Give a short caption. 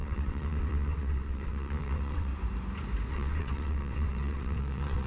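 Camaro street stock race car's V8 engine running steadily at a moderate caution pace, heard from inside the car.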